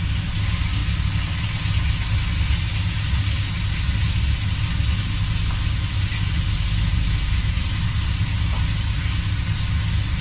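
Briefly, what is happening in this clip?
A steady rushing noise with a low hum underneath, unchanging throughout, with a few faint knocks on top.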